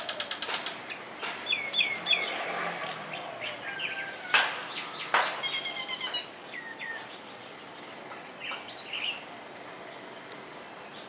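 Common myna calling: a varied run of rapid clicking rattles, short falling whistles and sharp chattering notes. It is busiest in the first six seconds, with only a few fainter calls after.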